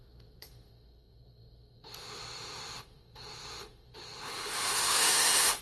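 Makita 18-volt cordless drill's motor run in three trigger pulls after a click: a short run, a brief one, then a longer run that climbs in speed and loudness before cutting off. The newly fitted trigger switch is giving smooth speed control.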